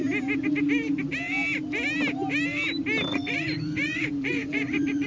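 Greater prairie chickens displaying on a lek: several males booming in a steady, overlapping low drone, with many short, high cackles and whoops over it, several a second. It is the males' courtship display, given with their orange neck sacs inflated.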